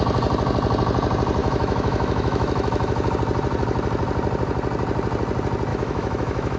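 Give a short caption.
Power tiller's single-cylinder diesel engine running with a rapid, even chugging.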